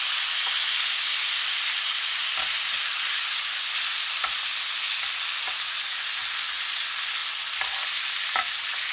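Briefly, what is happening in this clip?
Marinated pork chops sizzling in a ridged grill pan: a steady hiss, dotted with scattered sharp pops and clicks.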